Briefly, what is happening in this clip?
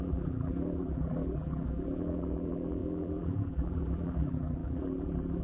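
KTM 450 dirt bike's single-cylinder four-stroke engine being ridden, its note climbing and falling with the throttle.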